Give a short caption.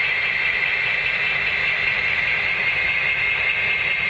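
Model train running along the layout track: a steady high whine with the rolling rattle of its wheels on the rails.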